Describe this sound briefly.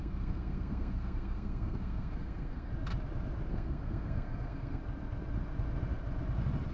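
2015 Harley-Davidson Street Glide Special's Twin Cam V-twin engine running at road speed.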